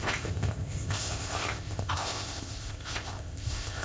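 A few faint, brief rustles and taps of paper and plastic being handled: a printed sheet set aside and a plastic-wrapped roll touched, over a low steady hum.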